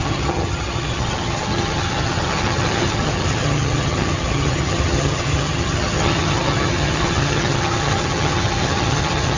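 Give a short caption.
Komatsu PC350 crawler excavator's diesel engine running steadily with a low hum while the machine creeps up onto a lowboy trailer, with a few faint knocks.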